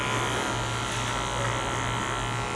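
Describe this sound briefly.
Electric hair clipper with a half guard buzzing steadily as it cuts short hair in a fade, the taper lever on its low setting.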